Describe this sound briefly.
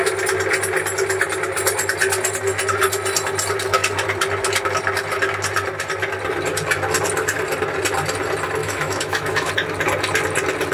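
Belt-driven cast-iron meat grinder running steadily while grinding chocolate-coated ice cream bars: a steady hum under a dense, rapid clatter.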